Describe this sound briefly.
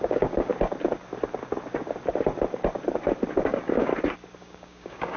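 Horses' hooves clip-clopping on hard, rocky ground in a quick, irregular run of hoofbeats.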